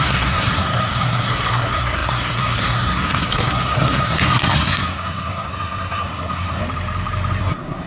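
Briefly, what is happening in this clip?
Ford F-350 pickup truck running under load, a steady low rumble with a whine, as it drags a log along the ground on a rope, with crackles and scrapes from the log.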